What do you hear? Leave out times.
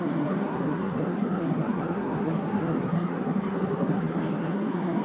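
Steady rushing wind noise on the microphone, even and unbroken, with a few faint ticks in the background.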